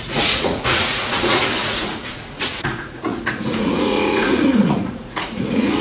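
Rattling and clicks of handling, then the Minn Kota trolling motor's electric motor, running without its prop on a freshly replaced armature and brushes, starts with a steady hum: briefly about four seconds in, then steadily from about six seconds on. It is working again after the rebuild.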